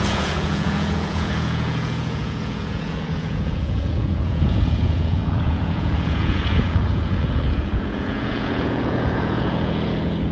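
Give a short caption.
Avro Lancaster bomber's four Rolls-Royce Merlin piston engines droning as it flies low overhead.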